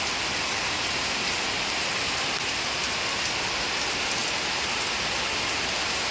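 Heavy monsoon rain pouring down steadily onto trees and a flooded paved courtyard, a dense even hiss. It cuts off suddenly shortly before the end.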